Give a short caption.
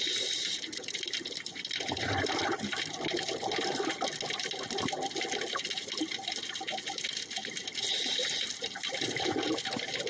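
Scuba diver breathing through a regulator underwater.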